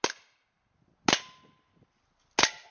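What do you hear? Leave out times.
Winchester M1911 CO2 blowback BB pistol firing a string of about fifteen sharp shots, irregularly spaced, at tin cans. The cans are being hit and knocked off the bench.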